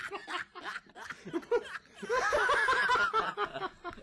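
A man and a boy laughing: short choppy snickers at first, then, about two seconds in, a loud, high-pitched peal of laughter lasting over a second.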